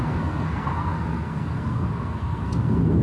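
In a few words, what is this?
thunder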